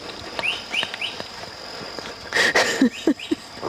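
Birds chirping in short runs of quick falling notes over a steady high insect drone. About halfway through, a woman laughs in a few short bursts.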